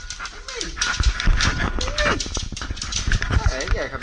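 A dog whining in a few short calls that rise and fall in pitch, over frequent clicks and knocks.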